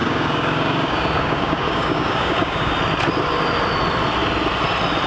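Ducati Scrambler 800's air-cooled L-twin engine running through its exhaust as the motorcycle is ridden, with one short crack about three seconds in.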